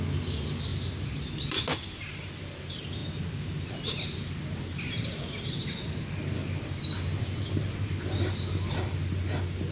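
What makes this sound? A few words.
room tone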